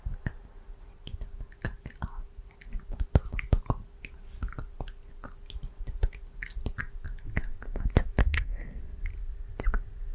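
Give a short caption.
Close-up, deliberately unintelligible whispering into a microphone cupped by a hand, full of quick wet mouth clicks, with low rumbles from the hand touching the mic.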